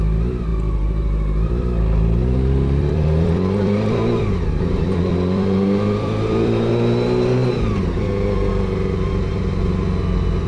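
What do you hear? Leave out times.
Honda CBR400RR's inline-four engine heard from the rider's helmet while riding.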